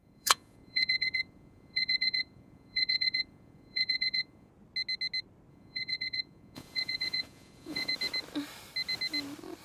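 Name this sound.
alarm clock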